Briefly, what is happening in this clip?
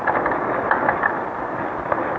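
Lapierre mountain bike rolling over a bumpy grass track: a steady hiss from tyres and air, with an irregular run of small clicks and knocks as the bike rattles over the bumps.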